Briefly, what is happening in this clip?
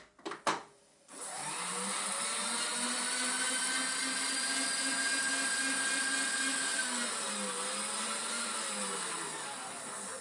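A few sharp knocks.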